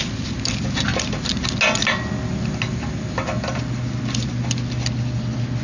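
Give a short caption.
Socket wrench ratcheting, with irregular metal clicks and ticks, as a bolt on a condensing fan motor's mounting bracket is loosened.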